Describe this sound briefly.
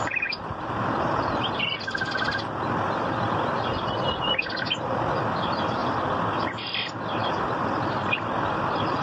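Birds chirping and calling in short whistled notes over a steady rushing background noise.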